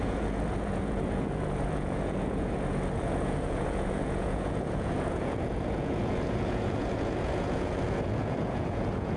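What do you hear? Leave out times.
Paramotor engine running during flight.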